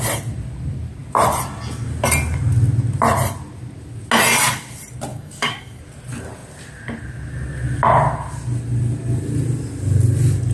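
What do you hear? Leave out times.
Cleaver knocking on a wooden chopping board while halving soaked shiitake mushrooms.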